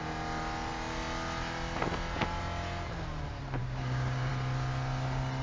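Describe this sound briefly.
Porsche 944 Spec race car's 2.5-litre four-cylinder engine, heard from inside the cockpit, pulling at about 5,300 rpm in third gear.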